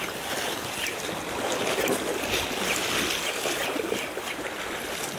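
Seaside ambience: a steady, fairly quiet wash of sea water and wind, with a few faint ticks.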